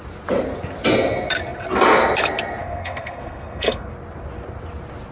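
A handful of light, sharp clicks and clinks, with a couple of short rustles in the first half, from tools and parts being handled on a heat pump's fan grille.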